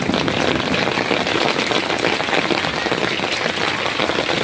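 Hail and rain falling on the ground and nearby surfaces: a steady, dense clatter of many small hits blending into a hiss.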